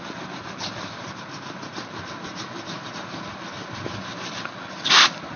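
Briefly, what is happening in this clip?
Orange wax crayon rubbing across a paper sheet in short, faint strokes.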